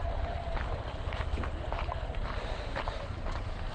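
Footsteps on a stone-paved walkway, as small scattered clicks over a low, steady rumble.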